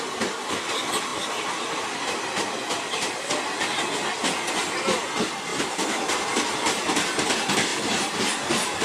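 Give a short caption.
Indian Railways passenger coaches of the Kanchanjunga Express rolling past, their wheels clattering over the rail joints in a continuous clickety-clack.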